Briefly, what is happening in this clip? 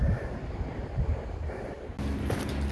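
Footsteps crunching and scuffing on dry grass and loose rock as a hiker climbs a steep slope, irregular steps.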